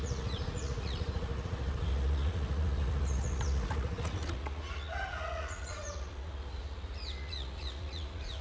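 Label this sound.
bird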